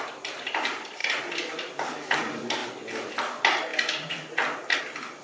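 Wooden spatula scraping and knocking against the inside of a clay pot, about twice a second, as it stirs almonds frying in hot ghee, with a faint sizzle between the strokes.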